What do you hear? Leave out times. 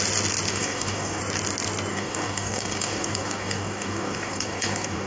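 Egg-soaked bread slice sizzling and crackling on a hot cast-iron griddle.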